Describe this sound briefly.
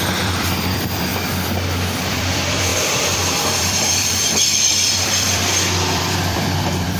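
DR3100 diesel multiple unit pulling away and running past close by, its underfloor diesel engines running steadily under power over wheel-on-rail noise.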